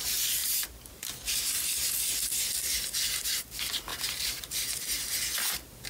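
Foam ink-blending tool being rubbed and dabbed over the edges of a sheet of copy paper and into an ink pad: a faint, dry, scratchy rubbing that comes in stretches with short pauses, with one brief louder scuff about five and a half seconds in.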